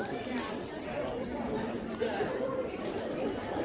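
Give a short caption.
Indistinct chatter of several spectators talking over one another.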